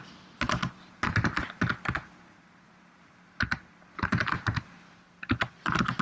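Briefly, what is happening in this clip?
Typing on a computer keyboard.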